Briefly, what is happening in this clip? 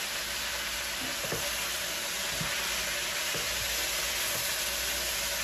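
Sliced onions sizzling steadily in hot oil in a wok, stirred with a utensil that taps the pan a few times.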